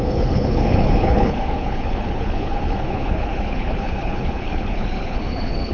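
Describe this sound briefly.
Seoul Line 6 subway train running with a steady rumble and two brief high wheel squeals. The first comes from inside the moving car.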